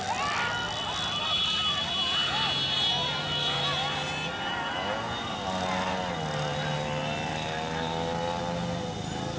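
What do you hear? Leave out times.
Many motorcycles running at speed together, engines steady, with men shouting over them and long steady high tones on top.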